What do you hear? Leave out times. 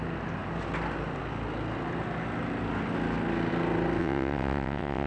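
Busy city street.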